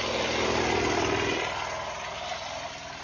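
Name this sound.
motorcycle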